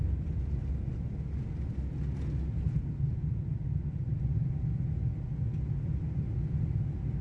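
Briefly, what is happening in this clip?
Airliner cabin noise as the plane rolls along a runway: a steady low rumble of engines and rolling, with a few faint steady whining tones above it.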